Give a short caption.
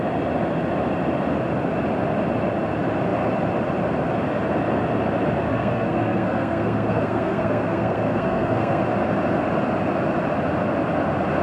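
An inland motor cargo ship passes close, its diesel engine giving a steady rumble mixed with the rush of water at its bow wave.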